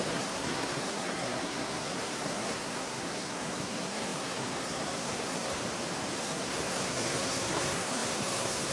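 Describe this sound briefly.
Ocean surf breaking and washing over rocks, a steady loud rush of churning water that swells and eases slowly.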